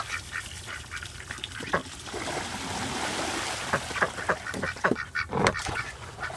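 Ducks quacking and honking while a plastic tub of water is tipped up, the water gushing out and splashing onto the ground for a couple of seconds near the middle, followed by a dull thump.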